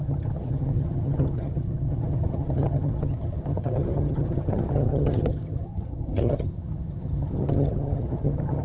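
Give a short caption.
Heavy wind buffeting on the microphone, a loud rough rumble, with a few knocks scattered through it.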